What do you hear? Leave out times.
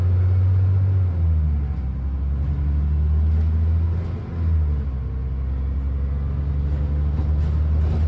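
Double-decker bus engine heard from the upper deck, first idling steadily.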